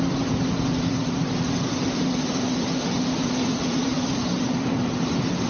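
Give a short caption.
Loud rush of air from high-speed wingsuit flight over a steady low hum.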